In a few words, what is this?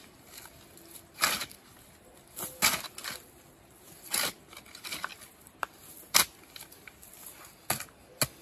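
shovel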